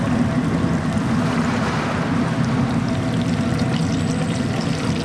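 Breaded croquette toast squares deep-frying in a fryer of hot oil: a steady sizzling hiss with scattered crackles and pops, over a steady low hum.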